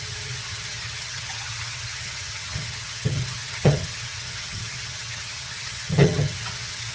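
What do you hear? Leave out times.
Sliced mushrooms and onions sizzling steadily in a hot frying pan as they are stirred with a wooden spatula.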